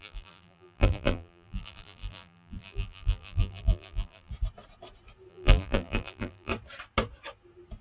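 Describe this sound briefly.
Ink blending tool dabbed and rubbed over a stencil on paper.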